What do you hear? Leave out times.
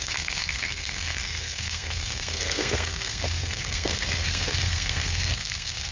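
Beef short ribs sizzling on a hot iron griddle plate: a steady hiss with scattered small crackles.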